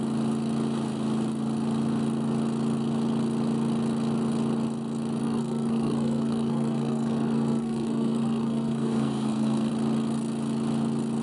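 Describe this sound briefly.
Scag Giant Vac leaf vacuum running steadily on its 18 hp Briggs & Stratton Vanguard engine, sucking up leaves through its 10-inch hose. The engine note dips briefly a few times.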